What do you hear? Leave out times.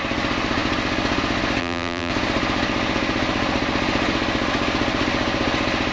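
Motor-driven homemade bench circular saw ripping a coconut-wood log lengthwise, the motor running steadily under load.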